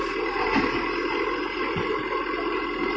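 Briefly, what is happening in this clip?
Terex backhoe loader's diesel engine running steadily under hydraulic load while the backhoe digs. Rubble and stones clatter against the bucket several times.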